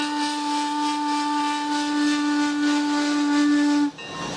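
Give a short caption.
Heisler #3 geared steam locomotive's chime whistle blowing a chord of several steady notes over a hiss of steam.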